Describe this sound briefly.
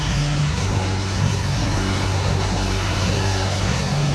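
1967 Ford 2000 tractor's three-cylinder engine running as the tractor is driven.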